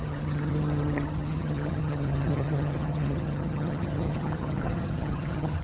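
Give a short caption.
A motor running steadily: a low drone with several steady hum tones under a hiss.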